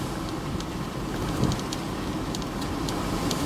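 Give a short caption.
Road vehicle heard from on board while driving: a steady rumble of engine and tyres, with scattered short knocks from bumps.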